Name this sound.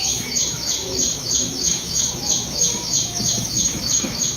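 sparrow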